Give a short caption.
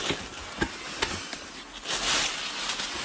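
Handling noise while unpacking.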